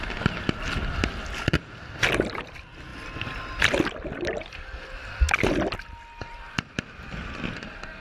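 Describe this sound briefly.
Sea water sloshing and splashing right at the camera as a swimmer treads water, with a few sharper splashes breaking through.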